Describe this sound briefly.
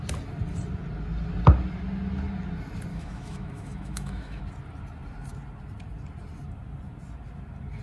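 Low steady rumble under quiet handling of a smartphone and its cardboard packaging.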